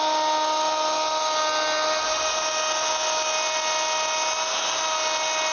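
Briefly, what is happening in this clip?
Plunge router cutting a rabbet along the edge of a 5/4 poplar board: a steady high whine with a cutting hiss.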